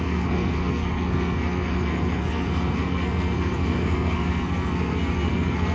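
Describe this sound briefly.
VRE diesel-electric passenger locomotive's engine running at a steady speed, a constant low drone with a steady pitch.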